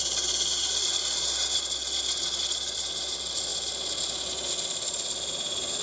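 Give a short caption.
A lathe tool cutting a spinning wooden lid.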